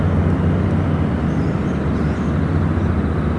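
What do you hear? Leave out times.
Airliner jet engines: a low, steady rumble with a deep hum.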